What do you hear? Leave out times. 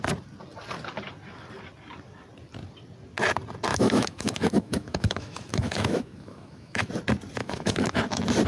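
Handling noise: irregular scrapes, rustles and knocks as objects are moved about by hand, coming in bunches with short quiet gaps between them.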